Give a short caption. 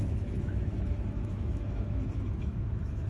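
Scania OmniLink single-deck bus in motion, heard from inside the passenger cabin.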